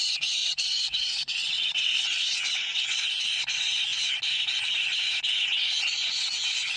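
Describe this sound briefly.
Kingfisher nestlings begging for food, a loud, continuous rasping buzz made of very rapid pulses that never lets up.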